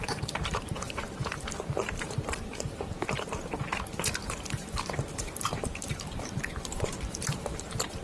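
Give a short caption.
Close-miked chewing and wet mouth sounds of someone eating creamy mentaiko pasta, with small clicks throughout.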